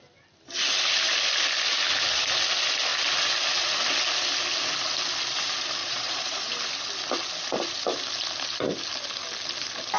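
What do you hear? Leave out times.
Small fish deep-frying in hot oil in a metal kadhai.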